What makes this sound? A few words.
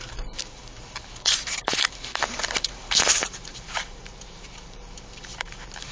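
baboon on car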